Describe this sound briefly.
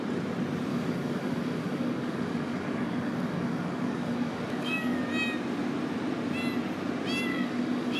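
A ginger kitten meowing.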